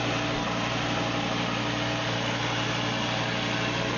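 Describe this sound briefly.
Audi RS6's twin-turbo V8 idling steadily and loud, its exhaust only a temporary plain pipe. It holds idle on its own, now that the faulty ECUs have been replaced.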